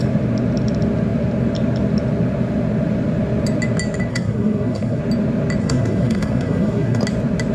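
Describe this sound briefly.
A metal spoon stirring liquid in a drinking glass, clinking against the glass again and again, over a steady low hum.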